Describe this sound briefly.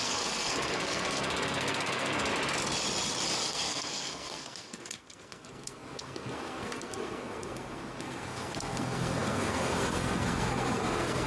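A sport-fishing boat under way.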